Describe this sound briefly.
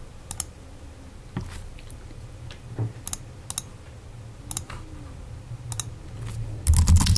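Typing on a Mac computer keyboard, with mouse clicks: scattered single keystrokes.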